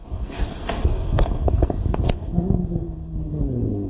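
A few sharp, separate taps or clicks, then a person's voice held on one long, slightly falling sound through the last second and a half.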